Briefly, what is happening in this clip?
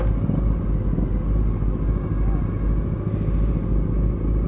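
Motorcycle engines idling steadily at a standstill, a low continuous rumble.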